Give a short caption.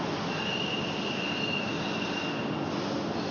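A CNC crankshaft grinding machine running, in a loud steady hiss of machining noise.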